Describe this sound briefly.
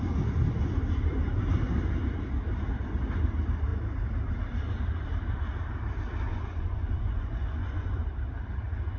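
Freight train of autorack cars rolling away along the track, a steady rumble of wheels on rail that slowly fades.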